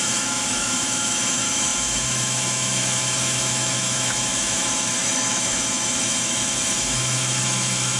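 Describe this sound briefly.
CNC milling machine cutting 303 stainless steel with an end mill: a steady whine of many tones over a bright hiss.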